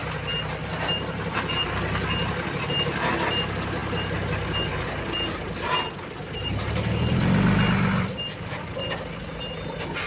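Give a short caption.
Diesel dump truck reversing.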